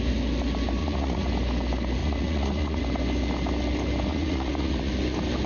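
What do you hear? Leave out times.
Car driving along a wet road in rain: a steady engine drone whose pitch drifts slightly, under continuous tyre and rain noise.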